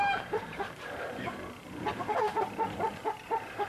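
Chickens clucking: one short high call at the start, then a quick run of repeated clucks in the second half.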